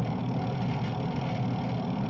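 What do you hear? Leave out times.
Steady rumble of a moving bicycle ride: tyre-on-road noise and wind on the bike-mounted camera's microphone, unchanging throughout, with a few faint clicks.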